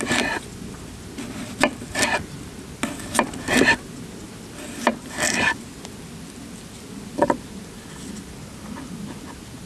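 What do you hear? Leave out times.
Small kitchen knife cutting red potatoes into chunks on an end-grain wooden cutting board.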